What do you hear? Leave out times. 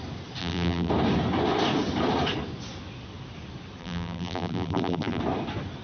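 Cars rolling off a ferry's unloading ramp one after another: engine and tyre noise swells as each passes.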